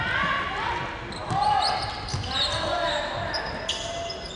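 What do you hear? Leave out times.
Basketball bouncing on a hardwood court in a large echoing sports hall, with players' voices calling out and short sharp knocks of play.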